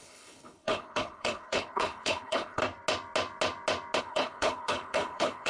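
A hammer taps rapidly on a seized steel bolt on a Hayter Harrier 41 mower, about four light blows a second with a metallic ring, starting about half a second in. The bolt is being shocked to free it so it can be undone without shearing.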